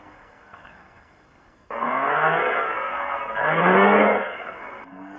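Quicksilver ultralight's engine running hard through its takeoff roll on grass. It comes in suddenly about one and a half seconds in, after a quieter stretch, and its pitch rises and falls several times.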